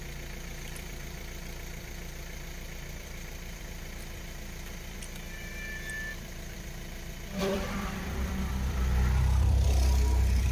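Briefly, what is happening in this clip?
A car engine running steadily at idle.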